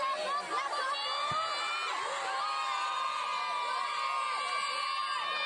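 A large crowd of spectators shouting and cheering at a football penalty kick. From about one and a half seconds in it swells into long held yells from many voices.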